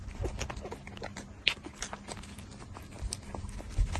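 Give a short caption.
Young puppies suckling at their mother's teats: quick wet clicks and smacks, with a few low bumps.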